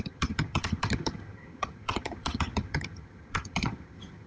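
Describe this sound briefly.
Typing on a computer keyboard.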